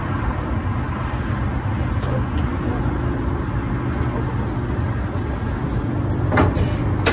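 Steady low motor hum with a rough low rumble beneath it, and two sharp clicks near the end.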